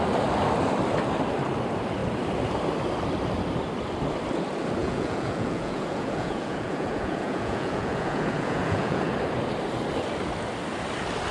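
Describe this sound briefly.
Sea waves washing, with wind buffeting the microphone as a steady rushing noise.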